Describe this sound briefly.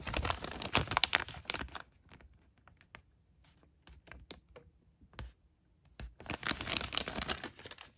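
Plastic MRE ration packaging crinkling and rustling as it is handled, in spells.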